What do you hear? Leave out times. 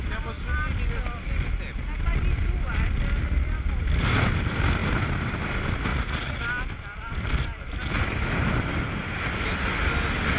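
Wind buffeting the microphone over the engine and road noise of a Honda SH300 single-cylinder scooter riding along, rising and falling with speed.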